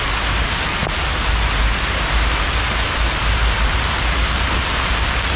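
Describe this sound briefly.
Steady summer rain falling on meadow grass and wildflowers: an even hiss, with a few sharp ticks of single drops striking close by.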